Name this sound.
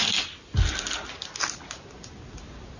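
plastic packet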